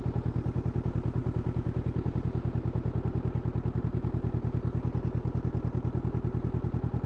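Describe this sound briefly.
Honda CB500F's 471 cc parallel-twin engine idling steadily through its stock exhaust, an even, unchanging pulse.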